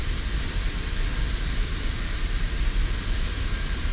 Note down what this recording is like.
Petrochemical Factory Sound, Traffic sound